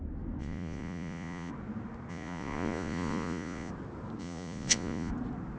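Distant jet-engine noise of a Messerschmitt Me 262 in flight: a steady, rushing rumble that swells slightly partway through. One sharp click about four and a half seconds in.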